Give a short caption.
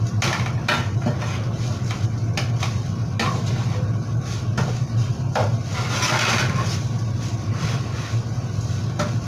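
Wooden spoon stirring and scraping pilaf around a frying pan on a gas stove.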